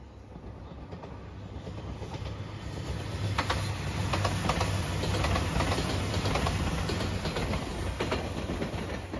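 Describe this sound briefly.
JR Shikoku 2700 series diesel express train passing.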